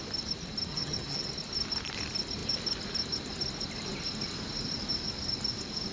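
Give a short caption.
Crickets chirping steadily at night in a continuous, even trill, with a few faint ticks and soft rustles.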